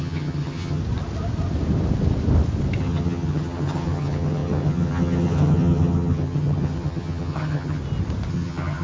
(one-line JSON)
{"title": "Srem, Zwirowa Raod - plastic flaps", "date": "2014-04-20 15:16:00", "description": "recorded in front of a construction site of an apartment building, which is still in raw state. windows already fitted yet still covered in plastic wrap. the plastic is teared up and pieces of wrap flutter in the strong wind. the fence of the construction site rattles in the wind. speeding motor bike roars over the city.", "latitude": "52.09", "longitude": "17.00", "altitude": "80", "timezone": "Europe/Warsaw"}